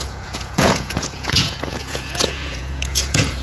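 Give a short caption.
A basketball bouncing and thudding on pavement: about seven sharp, irregularly spaced thuds.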